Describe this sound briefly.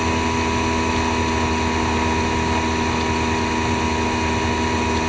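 Electric motor of a small T03 bench lathe running steadily with a polishing wheel fitted: an even hum with several fixed tones over it.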